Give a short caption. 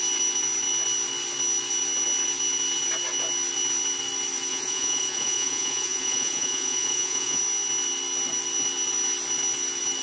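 Greenworks 2000 PSI electric pressure washer running steadily, its motor and pump whining at a constant pitch. Under the whine is the hiss of the high-pressure water jet spraying against the truck.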